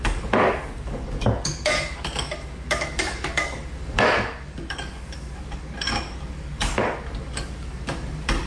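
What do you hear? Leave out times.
A wrench clinking and knocking on the metal fitting of a steel braided water supply line as it is tightened onto the shutoff valve under the sink.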